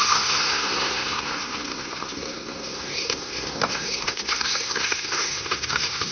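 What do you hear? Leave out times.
Stir-frying in a hot pan.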